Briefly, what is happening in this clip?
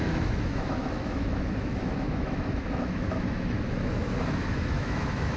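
Steady rumble of tyres rolling on a graded dirt road, heard from under the moving Toyota truck, with a few short knocks from the undercarriage or thrown stones.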